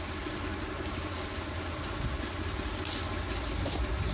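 Cloth rustling as a folded suit piece is handled and spread out, louder from about two and a half seconds in with a small click near the end, over a steady low hum.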